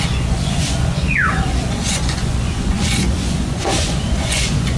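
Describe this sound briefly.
Potatoes being cut on a bonti, the foot-held Bengali cutting blade: soft rubbing and slicing sounds, with scattered sharp clicks and knocks as pieces go into a steel bowl.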